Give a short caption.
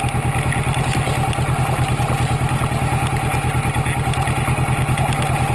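Kawasaki Versys 650's parallel-twin engine running steadily at low revs.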